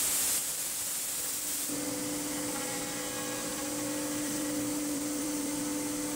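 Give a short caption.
Multicam MG205 CNC router running, its 15 HP spindle giving a steady whine.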